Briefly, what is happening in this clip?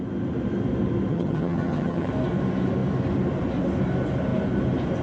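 Steady running noise of a CNC vertical turning lathe turning a large steel separator drum, the tool cutting the drum's top face.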